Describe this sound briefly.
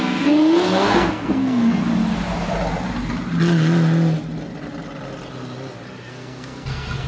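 Supercar engines revving and accelerating as the cars pull away one after another.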